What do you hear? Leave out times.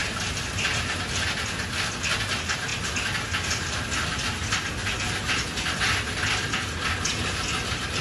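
Hail pelting down in a thunderstorm.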